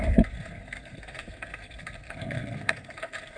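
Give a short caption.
Underwater sound picked up by a GoPro in its waterproof housing: a constant crackle of small clicks, with a few dull low thumps.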